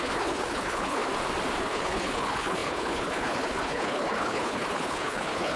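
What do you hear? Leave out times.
Whitewater rushing steadily over rocks in the rapids below a river spillway.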